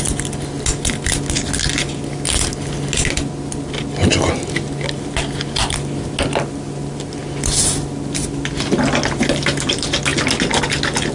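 Clicks, taps and crinkles of a plastic makgeolli bottle being handled at the cap and turned over in the hands. Sharp clicks come through the first half, then softer rustling runs for a while from about two-thirds in.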